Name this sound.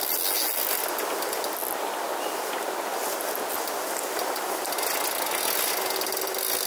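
fishing reel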